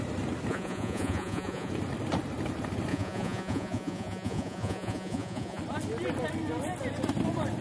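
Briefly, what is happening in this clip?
A car engine idling steadily, with people talking in the background.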